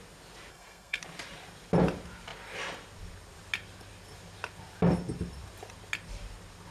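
Homemade mini Stirling engine in a clear plastic wheel clicking and clattering as it rocks back and forth. Light irregular clicks, with two louder knocks about two and five seconds in.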